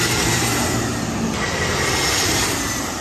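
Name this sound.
jet engine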